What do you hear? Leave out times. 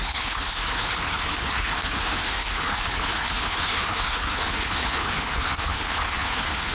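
Steady rain-like hiss with a low rumble, and repeated high chirping that comes and goes in patches.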